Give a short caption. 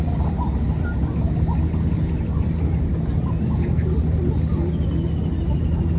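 Outdoor rural ambience: a steady low hum with faint, scattered bird calls and clucks, and a thin steady high tone.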